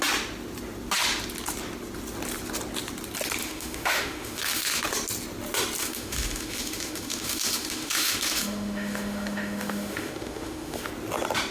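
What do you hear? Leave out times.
Thin plastic film and a clear plastic box crinkling and crackling as they are unwrapped and handled.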